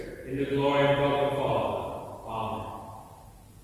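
A priest's voice chanting: a long phrase held on a steady pitch, then a shorter one, dying away into quiet in the last second.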